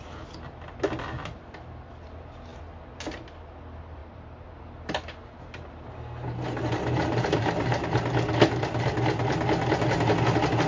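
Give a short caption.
Electric sewing machine stitching through a paper collage card. After some quiet handling it runs in three bursts.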